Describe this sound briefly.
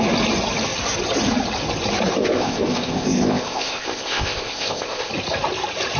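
African elephants drinking at close range: water trickling and splashing as their trunks draw it up and let it out, with scattered short wet sounds.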